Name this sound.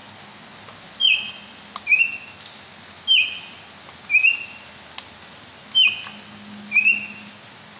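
Baltimore oriole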